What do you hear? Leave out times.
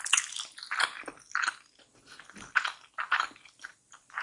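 Close-miked chewing of a mouthful of kimchi fried rice.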